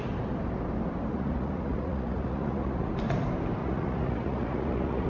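LED wash moving head light running its power-up reset: its cooling fan runs with a steady whir while the motors swing the head, with one faint tick about two and a half seconds in.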